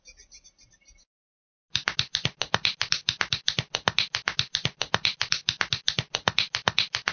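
Plastic building bricks snapping together in a quick, even run of sharp clicks, about six a second, as a model is assembled piece by piece; the clicking stops abruptly near the end.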